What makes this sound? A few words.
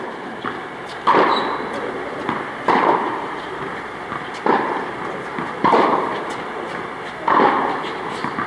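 tennis ball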